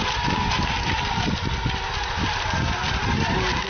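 Radio-controlled racing boats running flat out on the water, giving a steady high whine that wavers slightly in pitch. Irregular low buffeting on the microphone runs underneath it.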